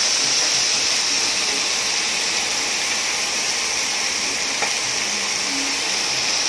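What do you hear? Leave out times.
Marinated pork loin frying in olive oil and butter in a nonstick pan with a loud, steady sizzle.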